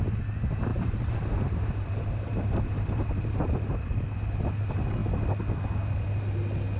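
Motorcycle engine running steadily at low road speed, a constant low hum, with wind noise on the microphone.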